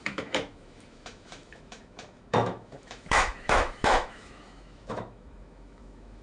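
A run of sharp hand claps: four loud ones in quick succession between about two and a half and four seconds in, with lighter claps or taps before them and one more about five seconds in.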